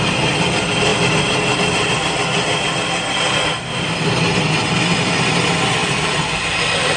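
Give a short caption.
Belt-driven lathe running while a cutting tool scrapes and grinds against a spinning black stone mortar blank.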